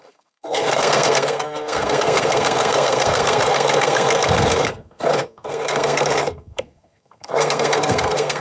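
Electric domestic sewing machine topstitching along a fabric edge, running at a steady speed in three runs: a long one of about four seconds, a short one, then another of about two seconds, with brief stops between.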